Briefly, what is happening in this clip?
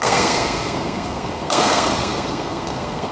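Badminton rackets striking a shuttlecock in a rally.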